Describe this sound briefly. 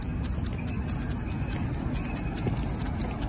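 Footsteps of a dog walk on asphalt pavement: rapid light clicks over a low steady rumble.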